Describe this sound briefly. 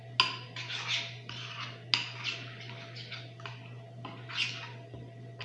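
Metal spoon stirring and scraping a thick yogurt-and-spice marinade around a ceramic dish, in quick repeated strokes, over a steady low hum.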